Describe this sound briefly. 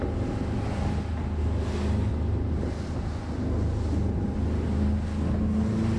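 Motorboat running at speed: a steady engine drone under wind buffeting the microphone and the hull rushing through choppy water.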